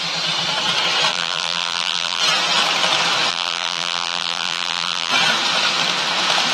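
Dapol N gauge HST model train running past on the track: a faint steady motor hum under the light ticking and clatter of its wheels on the rails, growing louder over the first couple of seconds as it comes close.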